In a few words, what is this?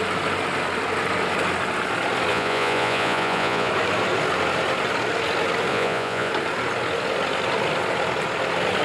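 4x4 engine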